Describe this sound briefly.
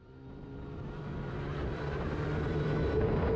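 Evinrude 40 outboard motor running with the boat under way, mixed with wind on the microphone and rushing water.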